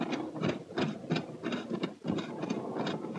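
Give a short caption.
Wooden cart rolling over rough ground, its wheels and frame knocking and rattling in quick, irregular strokes over a low rumble.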